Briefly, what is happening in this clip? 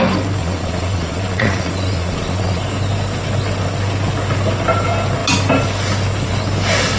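Thick white cheese sauce simmering in a nonstick frying pan on the stove, with a few sharp pops and small blips from the sauce scattered through. A steady low hum runs underneath.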